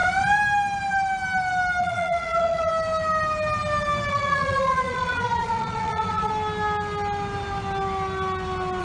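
Fire truck siren winding up sharply to its peak about half a second in, then slowly winding down in pitch, over a low rumble of idling engines.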